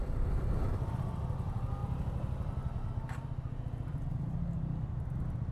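Motorcycle engine running at low road speed, mixed with steady wind rumble on the microphone. The noise drops a little about half a second in, and there is a single click a little past halfway.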